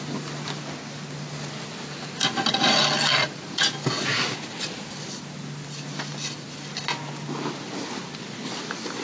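Handling noise of hands and a sleeve moving right next to the camera: a burst of rubbing and rustling a little over one and a half seconds in, then a few sharp clicks, the loudest about three and a half and six and a half seconds in.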